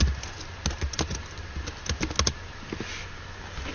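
Computer keyboard typing: quick runs of keystrokes with short pauses between them.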